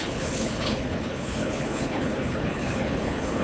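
Ride noise inside a moving subway car: a steady low rumble of steel wheels running on the rails, with a faint steady hum.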